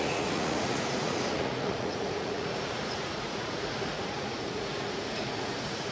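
Petratto Mini Metro folder gluer running: its belts and rollers make a steady, even mechanical noise, with a faint steady hum and one short click about half a second in.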